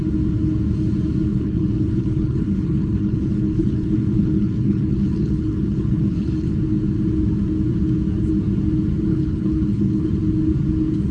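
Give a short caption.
Cabin noise of a Boeing 777-200ER in motion: a loud, steady low rumble from the jet engines and airflow.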